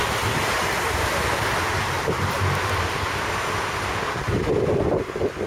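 Steady rushing noise of wind on the microphone over street noise, with a brief louder rustle about four and a half seconds in.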